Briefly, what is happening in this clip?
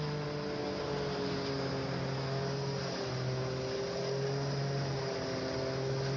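John Deere 6125R tractor running under load, driving a Vermeer CPX 9000 bale processor that grinds cornstalks and blows them out of its discharge chute. A steady, loud machine drone whose pitch dips slightly now and then, over a constant rushing noise of material being thrown.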